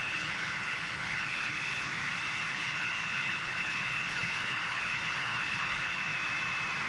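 Steady rushing noise of wind and tyres from a bicycle ridden at about 22–24 mph, picked up by a bike-mounted action camera, with a thin steady whine running through it.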